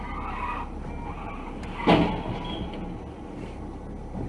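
Steady engine and tyre noise of a car driving on a wet road, heard from inside the cabin. About two seconds in, one short, loud thump stands out above it.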